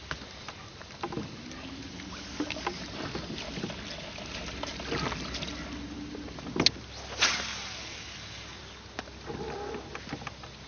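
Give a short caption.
Baitcasting fishing reel and rod in use. There are small clicks and a faint low hum during the retrieve.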